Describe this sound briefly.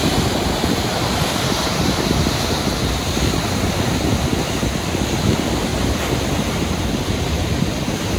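Ocean waves breaking and washing up a beach.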